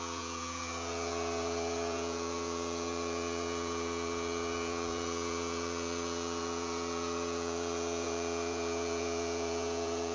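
A machine running with a steady, loud hum of several even tones, a little louder from about a second in.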